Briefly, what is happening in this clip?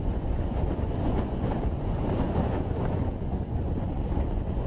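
Wind buffeting the microphone of a camera riding on a Jeep driving a dirt and mud trail, mixed with the Jeep's engine and tyre noise: a loud, steady rumble.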